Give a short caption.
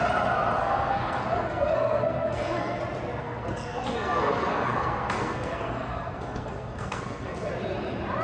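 Badminton rackets striking a shuttlecock during a doubles rally: sharp hits at irregular intervals, over voices echoing in a large sports hall.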